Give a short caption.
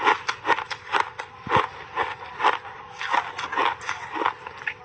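Chewing a mouthful of hard, dry block ice dyed purple and dusted with milk powder.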